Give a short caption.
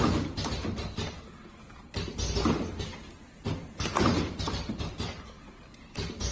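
Automatic rotary cartoning machine running.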